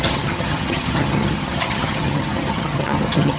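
Steady rustling of a congregation turning the thin pages of pew Bibles to find a passage, with a few light ticks. A man's voice begins just before the end.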